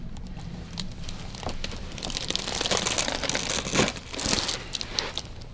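Rustling and rubbing as hands knead the upper back and shoulders through a shirt on a padded treatment table, with a few soft clicks among the rustle.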